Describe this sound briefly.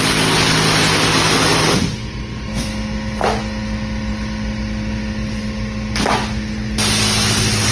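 Pressure washer wand spraying a water jet onto an area rug on a wet concrete floor: a steady hiss over a low machine hum.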